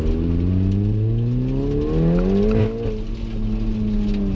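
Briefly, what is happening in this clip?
The turbocharged 2.0-litre four-cylinder of a Stage 3+ MK7 Golf R, heard from inside the cabin under hard driving. Its note climbs and falls over and over as it accelerates, shifts and slows between turns, with a sharp pitch drop at each shift.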